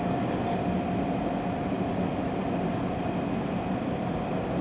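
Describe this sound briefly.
Tsurumai Line 3050 series subway train running, heard on board.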